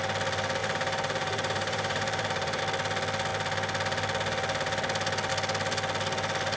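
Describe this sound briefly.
Super 8 film projector running: a steady mechanical whir with a constant hum and a fine, rapid flutter.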